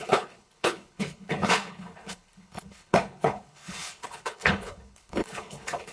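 Kitchen dishes and utensils clattering as a large bowl is fetched and handled, with irregular clinks and knocks; the two sharpest knocks come about three and four and a half seconds in.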